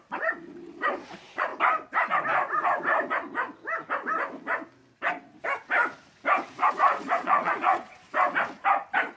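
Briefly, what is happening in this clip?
A litter of puppies barking and yapping as they bay at a water buffalo.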